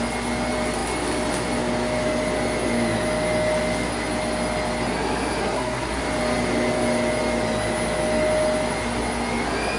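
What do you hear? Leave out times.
Shark Navigator upright vacuum running steadily on a shag rug, its motor giving a steady hum with a faint whine.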